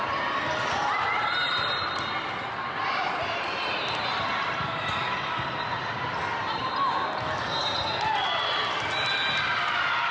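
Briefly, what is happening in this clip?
Volleyball rally in a large, echoing hall: sharp slaps of hands and arms on the ball over a steady hubbub of many voices.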